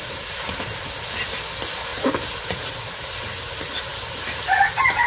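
Onion and spice masala sizzling in a metal wok, with the metal spatula scraping and clicking against the pan as it is stirred. About four and a half seconds in, a rooster crows, ending on a long held note.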